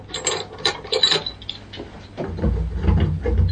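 Handling noise: a quick series of small clicks and taps, then from about two seconds in duller knocks over a low rumble.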